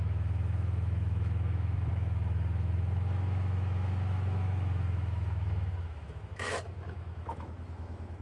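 Kawasaki Mule side-by-side's engine running steadily while it tows a disc harrow through loose dirt. About six seconds in the engine drops to a lower, quieter idle as the vehicle stops, with a short sharp burst of noise soon after.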